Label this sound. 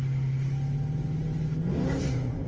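truck engine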